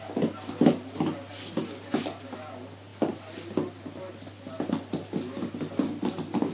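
Chihuahua puppy tussling with a plush toy on a wooden floor: faint, irregular taps and scuffles with short, low puppy grunts.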